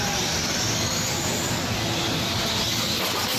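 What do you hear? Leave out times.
Several electric RC stadium trucks racing: their motors whine, rising and falling in pitch again and again as they speed up and slow through the corners, over a steady hall noise.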